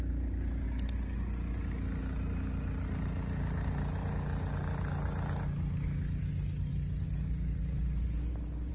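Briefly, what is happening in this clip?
Low, steady rumble of vehicle engines and road noise, changing abruptly several times as the scenes cut.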